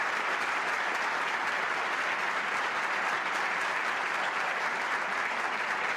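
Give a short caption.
Audience applause in a large hall.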